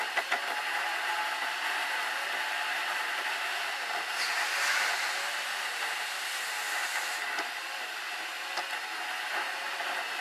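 Steady tyre and wind noise heard from inside a car travelling at expressway speed. The rush grows brighter and a little louder for a few seconds around the middle while the car is in a road tunnel.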